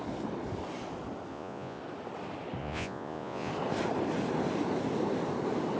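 Sea surf breaking and washing up the beach, swelling louder about three and a half seconds in as a wave comes ashore.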